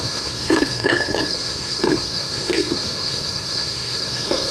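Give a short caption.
Gas canister stove lit under a kettle.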